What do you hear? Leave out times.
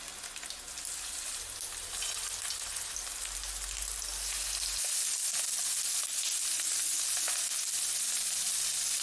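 Ground-beef burger patties sizzling in an oiled ridged grill pan.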